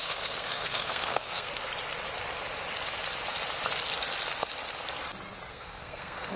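Hot oil sizzling hard in an aluminium pot as handfuls of potato-and-spinach pakora batter are dropped in to deep-fry. The sizzle eases about four and a half seconds in, with a couple of faint clicks.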